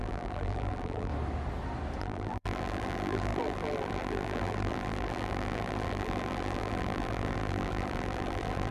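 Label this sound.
goat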